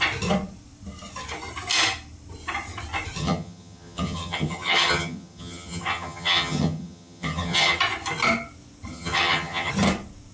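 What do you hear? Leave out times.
Fingers tapping and knocking on the wooden spindles and seat of a bow-back Windsor chair, in irregular runs of light taps with short pauses.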